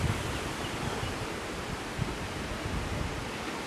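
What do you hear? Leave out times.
Wind blowing across the microphone: a steady rushing hiss with irregular low buffeting thumps.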